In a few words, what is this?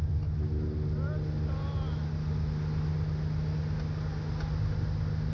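boat engine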